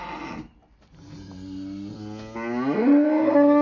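A cow mooing: one long call that starts about a second in, rises in pitch about three seconds in, and is held loud and steady from there.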